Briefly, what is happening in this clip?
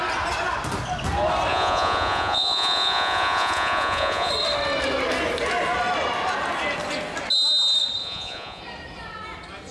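Indoor volleyball play: the ball is struck and hits the court with several sharp smacks, amid continuous shouting and voices from players and crowd, with short high squeaks.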